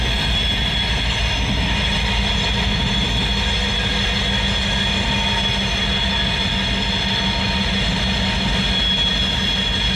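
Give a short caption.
Freight train passing over a wooden trestle behind two EMD GP38-2 diesel locomotives with two-stroke V16 engines: a steady low diesel rumble under the rolling cars, with a steady high-pitched wheel squeal.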